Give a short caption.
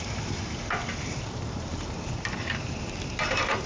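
Beef short ribs sizzling faintly on hot grill grates as their fat renders, with a handful of short clicks and scrapes from metal tongs as the racks are turned fat-cap down.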